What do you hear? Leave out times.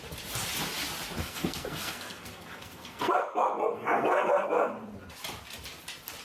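Siberian huskies and a husky/German shepherd mix playing.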